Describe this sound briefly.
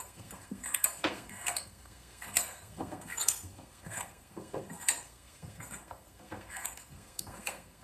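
Scattered light metallic clicks and clinks, irregular and faint, from handling the crankshaft with its connecting rods attached as it is taken out of its stand.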